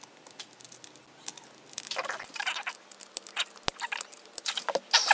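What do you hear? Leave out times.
Small ball and wooden rod rattling and clinking inside a glass bottle puzzle as it is tilted and turned, in irregular light clicks and short ringing bursts.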